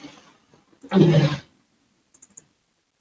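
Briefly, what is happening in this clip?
A pause on a gated video-call microphone.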